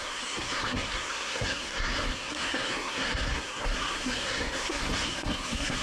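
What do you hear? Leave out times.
Mountain bike riding down a dirt forest trail: tyres rolling over loose soil and leaf litter.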